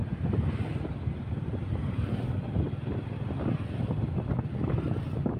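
Vehicle engine running steadily as it travels along a road, with wind buffeting the microphone.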